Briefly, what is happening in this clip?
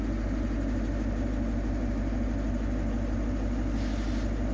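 Class 43 HST power car's MTU V16 diesel engine idling steadily while the train stands at the platform.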